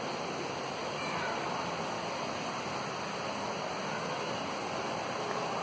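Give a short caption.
Steady rush of water falling and splashing down an artificial rockwork waterfall.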